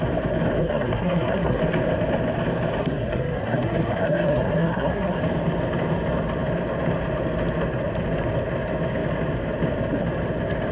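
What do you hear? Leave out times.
Steady, muffled underwater rumble heard by a camera underwater.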